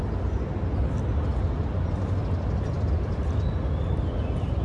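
Steady low rumble of distant city traffic, with a few faint high bird chirps in the second half.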